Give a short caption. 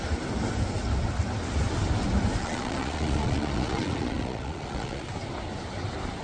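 Large motor yacht passing close at low speed, its engines running with a steady low rumble under the wash of water.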